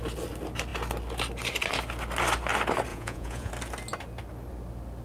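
Sheet of paper crinkling and rustling as it is picked up and folded into a chute, in crackly clusters that are loudest around two seconds in.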